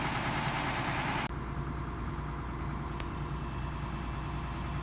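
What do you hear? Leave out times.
Excavator diesel engine running steadily.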